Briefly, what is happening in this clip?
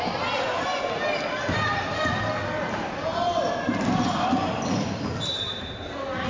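A basketball dribbling on a hardwood gym floor during a game, with players and spectators shouting and talking throughout, echoing in the large gymnasium.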